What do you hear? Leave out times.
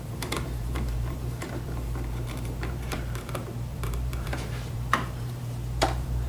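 Small, irregular clicks and taps from a replacement light switch and its stiff wires being handled and pushed into a wall box.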